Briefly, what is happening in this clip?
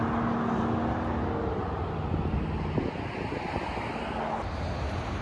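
Highway traffic noise at the roadside.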